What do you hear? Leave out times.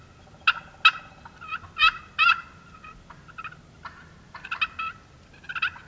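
Wild turkeys calling: runs of sharp, rapid yelps and cutts coming in bursts.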